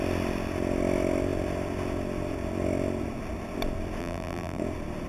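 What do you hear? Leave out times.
Honda Dax's small four-stroke single-cylinder engine running under way, its pitch rising and falling as the throttle is worked and gears are changed.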